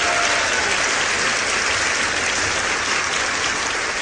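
Crowd applause: a dense, steady patter of clapping that begins to fade near the end.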